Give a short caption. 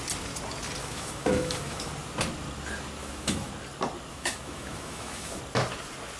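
Footsteps and knocks as someone climbs the trailer's metal fold-out entry steps and walks onto its floor: a handful of separate thuds.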